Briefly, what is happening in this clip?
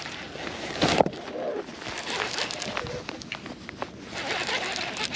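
Close handling noise: jacket sleeves rubbing against the microphone while a baitcasting reel is worked by hand.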